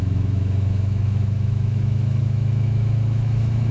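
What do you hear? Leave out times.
Turbocharged Subaru flat-four engine and road noise heard from inside the cabin while cruising between pulls: a steady low drone whose pitch sags slightly as the car eases off.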